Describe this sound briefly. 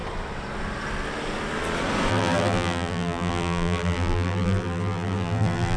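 Isuzu D-Max V-Cross pickup's diesel engine revving hard under load as it climbs a sand dune.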